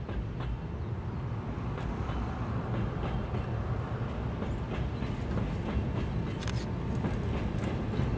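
Oigawa Railway rack-and-pinion (Abt system) passenger train climbing the grade: a steady low rumble that grows louder as the train approaches. From about two seconds in there are sharp wheel clicks over rail joints, coming more often near the end.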